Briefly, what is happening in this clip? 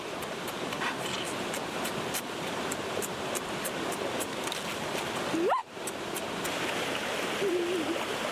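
Shallow stream running over rocks: a steady rush of water.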